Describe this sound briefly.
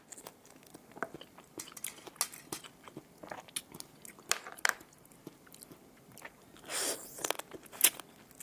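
Close-miked biting and crunching through raw blue swimmer crab shell.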